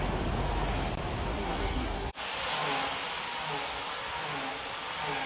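Compressed-air gravity-feed spray gun hissing steadily as it sprays a finish coat onto a large wood slab. A low rumble underneath cuts out suddenly about two seconds in.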